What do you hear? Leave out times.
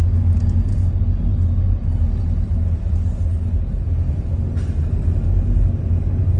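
Road traffic.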